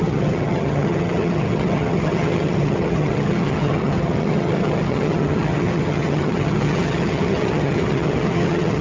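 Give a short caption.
Keio 8000 series electric train, with Hitachi SiC-VVVF drive, running along the line: continuous rolling and running noise.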